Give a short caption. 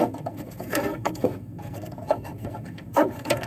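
Irregular clicks, taps and knocks of plastic toy horse-trailer parts being handled, over a steady low hum.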